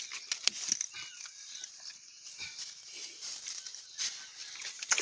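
A cast net full of armored catfish (cari) being handled on wet sand: irregular clicks, scrapes and rustles as the wet mesh is pulled apart and the fishes' bony plates and spines knock against each other.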